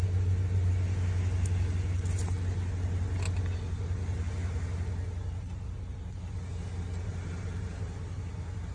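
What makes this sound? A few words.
truck engine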